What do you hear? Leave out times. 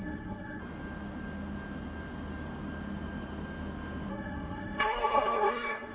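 Diesel locomotive horn sounding as a train approaches.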